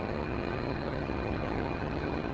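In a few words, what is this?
wind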